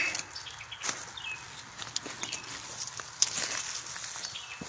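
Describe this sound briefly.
Footsteps crunching through dry leaf litter and twigs, irregular steps with a few sharper snaps and knocks.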